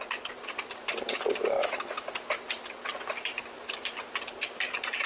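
Typing on a computer keyboard: a run of quick, irregular key clicks, fairly faint, with faster flurries near the end.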